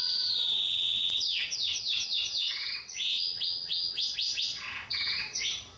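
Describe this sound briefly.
A male canary singing: a short call.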